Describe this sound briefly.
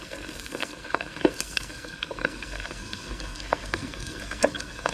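Crumbed squid rings deep-frying in a saucepan of hot oil: steady sizzling and bubbling with a dense crackle of small pops.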